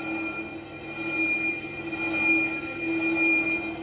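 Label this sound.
lathe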